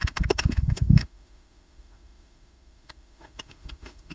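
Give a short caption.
Kinetic sand packed down inside a clear tube with a clear rod.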